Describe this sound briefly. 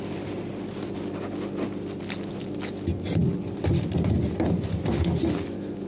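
Washing machine's plastic drain-pump filter being fitted back into its housing and screwed in.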